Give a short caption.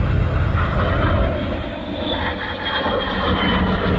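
Airplane engine running loudly as an aircraft flies past overhead, its pitch slowly sliding down and back up as it passes.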